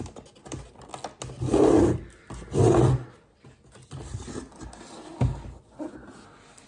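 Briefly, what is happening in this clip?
Plastic housing of a BMW E36 instrument cluster being handled and turned over.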